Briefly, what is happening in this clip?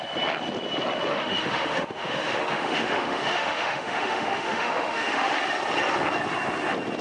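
PZL W-3A Sokol helicopter in flight, its main rotor noise running steadily under the high whine of its twin turboshaft engines.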